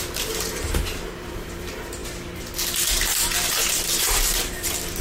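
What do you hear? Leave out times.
Trading-card pack wrappers crinkling and tearing as Panini Hoops basketball packs are torn open by hand, in short scattered bursts over a faint steady hum.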